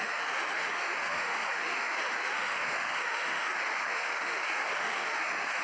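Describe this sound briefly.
Audience applauding steadily, heard as a dense, hissy wash.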